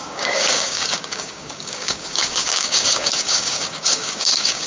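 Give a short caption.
Soft crinkling and rustling of plastic stencil packets being handled, with scattered small clicks and taps.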